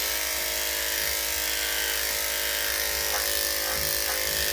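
Electric dog grooming clippers fitted with a number 10 blade running steadily as they clip the dog's fur, a constant motor hum.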